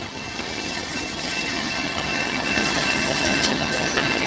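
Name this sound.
train horn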